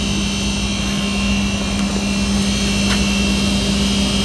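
A steady low hum with a fainter high whine above it, from a running motor or fan, with one faint click about three seconds in.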